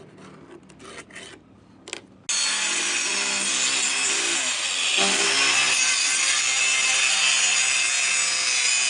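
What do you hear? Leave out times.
A few light clicks and knocks.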